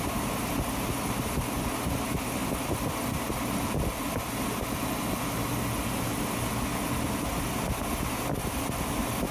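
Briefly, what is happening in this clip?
1962 RCA Whirlpool 8500 BTU window air conditioner with a Tecumseh AU pancake compressor running steadily on high cool, its fan blowing hard.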